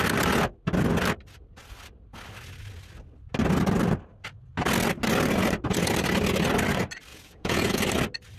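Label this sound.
air hammer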